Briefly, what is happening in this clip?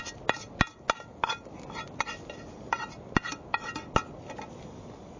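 Vegetables sizzling in olive oil in a frying pan, with metal tongs clicking and scraping against the pan as they are stirred.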